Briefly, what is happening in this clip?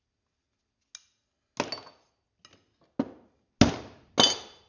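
Scrap metal clanking: irregular sharp metal strikes, each ringing briefly.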